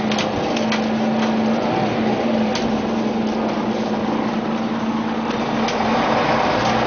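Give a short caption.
Inside the cabin of a moving Scania CN94UA OmniCity articulated city bus.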